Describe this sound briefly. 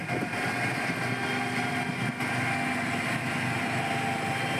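Steady motor and road noise from a moving auto-rickshaw ride, with a faint whine that holds its pitch and at times slowly rises.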